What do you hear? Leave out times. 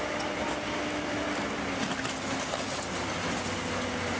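Hydraulic excavator running under load, its engine hum sagging in pitch now and then, while its scrap grab crunches and tears through a wrecked vehicle's metal body.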